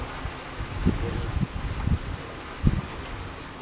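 Wind buffeting the microphone on an open boat deck, irregular low gusts over a steady hiss of wind and water.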